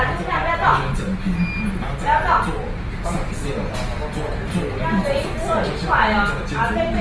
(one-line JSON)
{"title": "Zhongyang N. Rd., Beitou Dist. - Mother and child", "date": "2013-10-14 20:08:00", "description": "Mother and child, Dental Clinic, TV sound, Physicians and the public dialogue, Binaural recordings, Sony Pcm d50+ Soundman OKM II", "latitude": "25.14", "longitude": "121.50", "altitude": "17", "timezone": "Asia/Taipei"}